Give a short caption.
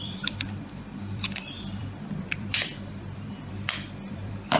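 Scattered small metal clicks and taps from a screwdriver working on a brass knob lock's cylinder assembly as it is taken apart.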